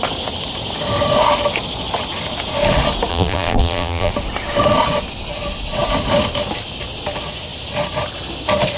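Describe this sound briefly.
Steady insect buzz.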